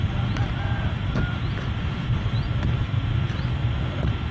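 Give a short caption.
A bamboo stick jabbing and scraping into dry soil while digging out a small hole, giving irregular sharp knocks and scrapes.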